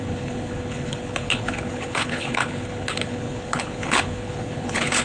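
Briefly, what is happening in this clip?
Light clicks and rattles of small plastic craft beads and their plastic compartment tray being handled while beads are strung onto elastic cord.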